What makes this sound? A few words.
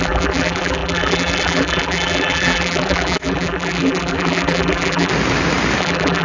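rain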